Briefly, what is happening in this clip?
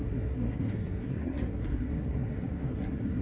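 Steady low rumble and constant hum inside an airliner cabin on the ground near the gate, from the idling jet engines and the cabin air system, with a few faint clicks.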